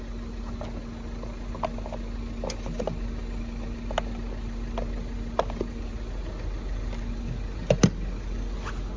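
Light plastic clicks and rubbing as the cover cap of a Tata Nexon EV's CCS2 charging inlet is handled and pressed back on. Then two sharper clicks come about seven and a half seconds in as the charge-port flap is shut. A steady low hum runs underneath.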